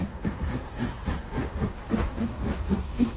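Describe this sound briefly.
Steam locomotive pulling away with a train, its exhaust beating in an even rhythm with steam hissing, growing louder as it comes near and passes.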